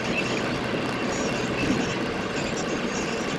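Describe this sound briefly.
Tour bus driving along a motorway, heard from inside the cabin.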